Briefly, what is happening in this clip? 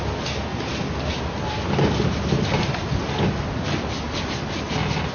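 Brushing strokes through a short-haired dog's coat.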